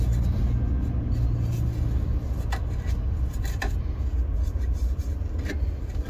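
A steady low rumble with a few sharp clicks and taps in the second half, from handling close to the microphone while PVC primer is being applied.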